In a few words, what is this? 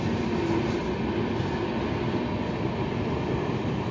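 passing train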